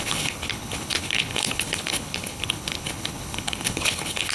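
Sheet of tissue foil (tissue paper laminated to foil) crinkling and crackling in irregular small clicks as fingers open a folded origami model and reverse a crease from valley fold to mountain fold.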